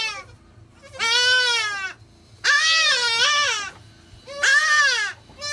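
Young goat kid bleating repeatedly: high, quavering bleats about one a second, the longest near the middle.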